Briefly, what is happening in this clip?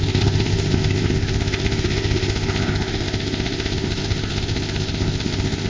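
Small engine of a motorized outrigger fishing boat running steadily at trolling speed, with water splashing off the hull and outriggers and wind across the microphone.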